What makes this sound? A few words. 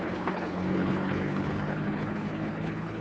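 car engine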